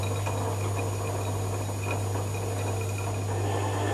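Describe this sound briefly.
Zanussi FJ1093 Jetsystem front-loading washing machine in the wash phase of a cotton cycle. Its motor turns the drum as the wet laundry tumbles and water sloshes, over a steady low hum.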